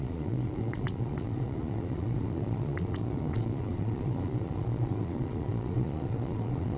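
Steady low hum with a faint hiss over it, and a few brief sharp ticks about a second in, around three seconds in and near the end.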